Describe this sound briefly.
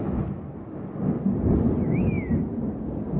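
Thunder from a nearby lightning strike.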